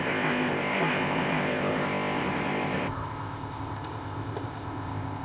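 Cheap fan-forced electric space heater overdriven on double voltage (240 V, about 22 A), its fan motor and element giving a steady electrical hum. About three seconds in, the strong low hum cuts off abruptly, leaving a quieter whir with more hiss.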